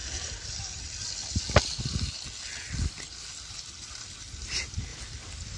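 Soft knocks and rustles from fried chicken pieces being set into a banana-leaf-lined clay pot, with a sharp click about one and a half seconds in, over a steady hiss.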